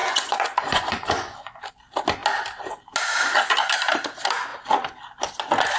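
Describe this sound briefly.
A hand tool scraping and prying at the hard plastic of a Tesla Model 3 LED tail light housing, breaking the plastic welds that hold the main circuit board in place. Dense, irregular clicking, crackling and scraping of plastic, broken by a few short pauses.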